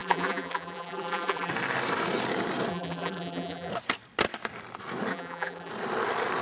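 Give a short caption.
Skateboard wheels rolling on rough asphalt, a steady gritty roar.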